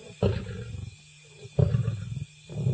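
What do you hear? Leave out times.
Lion growling in about five short outbursts, each starting sharply and tailing off, the later ones weaker. The lion is growling at a warthog that stays holed up in its burrow.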